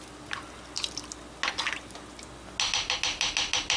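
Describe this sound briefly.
A plastic spoon stirring watery soup in a slow cooker's ceramic crock: liquid sloshing with scattered clicks of the spoon against the crock.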